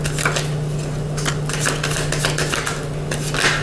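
A deck of tarot cards being shuffled by hand: quick, irregular card clicks and flutters, with one sharper snap about three and a half seconds in. A steady low hum runs underneath.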